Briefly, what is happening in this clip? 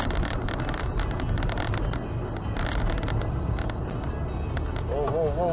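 Car driving recorded from a dashcam: steady engine and road rumble.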